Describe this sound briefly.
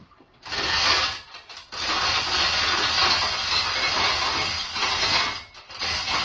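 Overhead chain hoist being worked to lift an engine on its chains: several noisy bursts with pauses between them.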